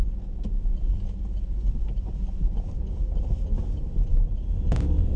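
Low, steady rumble of a car heard from inside the cabin. About four and a half seconds in there is a sharp click, after which the sound changes.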